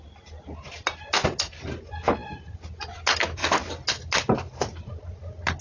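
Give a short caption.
Bricklayer's trowel knocking and chipping a clay brick and tapping bricks down into mortar: a series of sharp clicks and knocks in uneven clusters.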